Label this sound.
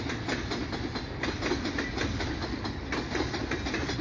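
freight train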